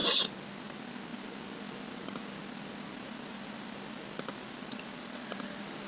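A short burst of noise just under half a second in, then a few faint, sharp computer-mouse clicks, some in quick pairs, over faint room tone.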